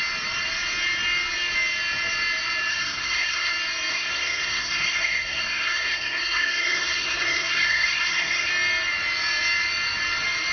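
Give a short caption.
E-flite Blade mSR micro RC helicopter's small electric motors and rotors whining steadily in flight. The whine is made of several high pitches that waver slightly as the throttle shifts.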